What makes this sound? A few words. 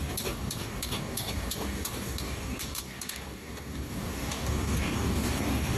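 wok spatula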